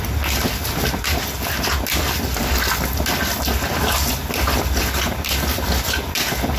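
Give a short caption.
Hands patting and shaping minced-meat cutlets in a bowl, coating them in breadcrumbs: soft irregular pats and small crackles over a low steady hum.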